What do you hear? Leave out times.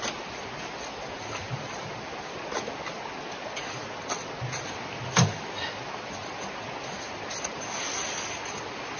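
Scattered clicks and knocks of camp gear being handled.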